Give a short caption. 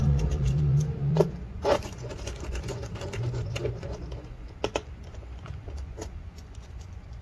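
Small screws and a precision screwdriver clicking and tapping on a plastic laptop bottom case as the screws are put back.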